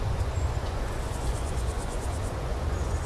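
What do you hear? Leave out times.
Outdoor nature ambience: insects trilling in short pulsed bursts high up.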